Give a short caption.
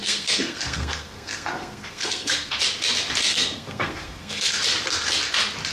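A 3x3 speedcube being turned fast through a timed solve: rapid, irregular plastic clicking and clacking of the layers, in bursts broken by brief pauses.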